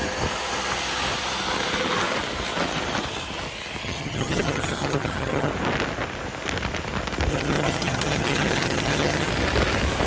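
Wind buffeting the microphone over the low rumble of a moving vehicle, with no clear engine note or rhythm.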